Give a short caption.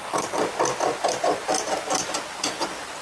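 Tailor's scissors snipping cloth in small trimming cuts.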